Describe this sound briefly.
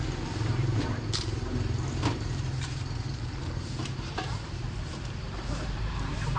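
A vehicle engine running close by on the street.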